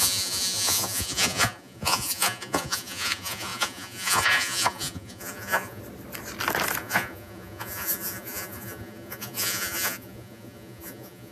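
Sheets of paper and notebook pages being handled and flipped: irregular rustling and crinkling with sharp paper snaps, the loudest about four seconds in. The rustling stops about nine and a half seconds in.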